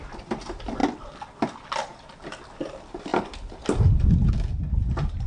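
Dogs crunching and gnawing frozen raw chicken feet and mackerel in their bowls, with a quick run of sharp crunches and knocks. About three and a half seconds in, a steady low rumbling noise comes in and dominates.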